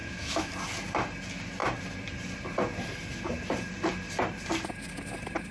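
Scattered soft taps and crackles of baking paper and pastry as puff pastry is pressed by hand into a tart dish, about one every second, over a faint steady hum.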